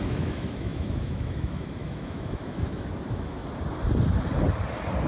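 Ocean surf breaking on a beach, with wind buffeting the microphone. There is a louder low gust of wind rumble about four seconds in.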